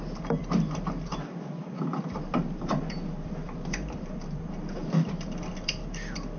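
A wrench working a threaded pipe fitting in a tight space: irregular metal clicks and scrapes as the tool is shifted and turned, over a low steady hum.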